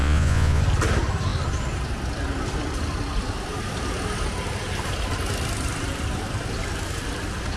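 Street traffic: a steady low engine rumble from motorbikes and vehicles, loudest in the first second and a half, with a single sharp click about a second in.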